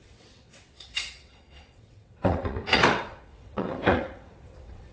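Metal bar clamps clanking and clattering as they are handled and set across a clamped wooden glue-up: a sharp click about a second in, then two rattling bursts in the second half.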